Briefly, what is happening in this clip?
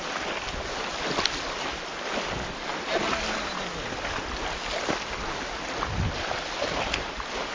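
Water splashing and sloshing as many people wade through shallow water, with wind buffeting the microphone now and then.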